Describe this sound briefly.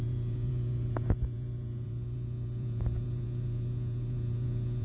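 Ship engine-room machinery running with a steady, loud hum.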